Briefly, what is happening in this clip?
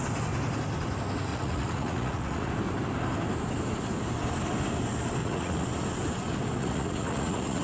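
Small narrow-gauge steam locomotive working hard up a grade with its train, exhaust chuffing and wheels running on the rails.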